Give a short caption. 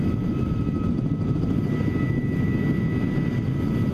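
Helicopter running close by.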